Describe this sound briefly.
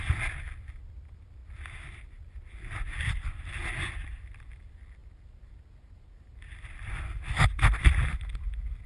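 Snowboard riding through deep powder: long rushing swishes as the board cuts through the snow, three main surges.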